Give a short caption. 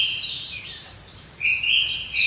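Birds chirping and singing continuously, with many short, quick calls overlapping, a lot of them sweeping downward in pitch.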